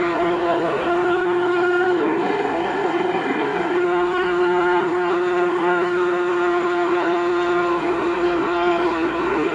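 Chevrolet 3.5-litre V8 of an IRL Indy car at full throttle, heard from the onboard camera, holding a high, nearly steady pitch that wavers briefly about two seconds in. The engine is running on its 10,700 rpm rev limiter, which the commentators take as a sign the car may be stuck below sixth gear and short of top speed.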